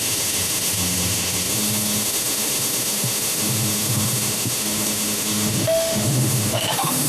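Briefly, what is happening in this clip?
Chicken pieces frying in a wok over a wood fire, a steady sizzle.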